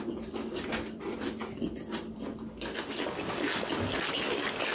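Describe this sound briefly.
Close-miked eating sounds: chewing of bean-sprout bulgogi, with wet mouth noises and light clicks of utensils against dishes.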